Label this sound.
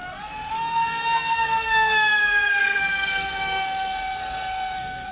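RC plane motor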